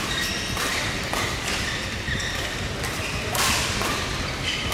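Ambience of a large indoor badminton hall: a steady low rumble with several sharp knocks and thuds scattered through it, the loudest about three and a half seconds in.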